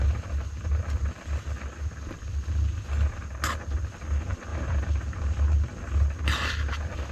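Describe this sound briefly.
Small gas canister stove burning under a titanium pot of boiling instant noodles, heard as a low, unsteady rumble.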